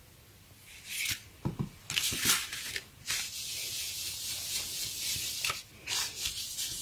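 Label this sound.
blending brush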